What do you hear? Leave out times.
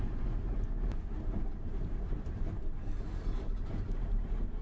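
Heavy diesel truck engine running with a steady deep rumble.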